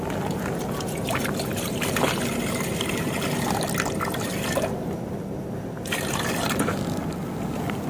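Water poured from a plastic bottle into a steel pot, trickling and splashing, with a break of about a second just past the middle.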